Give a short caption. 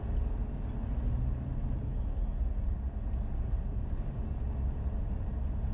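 Steady low rumble of a car's engine and tyres heard from inside the cabin while driving slowly on a snow-covered street.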